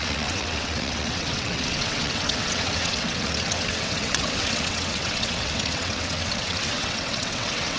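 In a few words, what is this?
river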